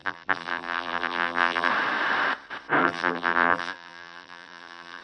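Shortwave static hiss from the Choyong R1 retro radio's speaker as its tuning dial is swept across the band. The hiss cuts in and out in short gaps, then drops to a much fainter level about three and a half seconds in.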